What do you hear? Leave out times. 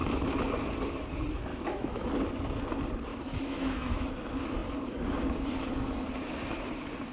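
A mountain bike rolling along a dirt trail, with wind rushing over the microphone and a steady rumble.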